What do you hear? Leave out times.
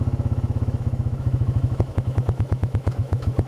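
An off-road vehicle's engine running steadily as it drives along a bumpy dirt forest track.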